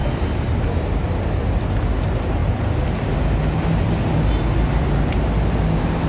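Steady low rumble of motor-vehicle traffic, with a faint engine hum running through it.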